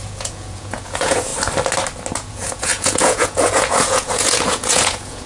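Plastic bag of banana pieces crinkling and rustling as it is handled, in an irregular run of sharp crackles.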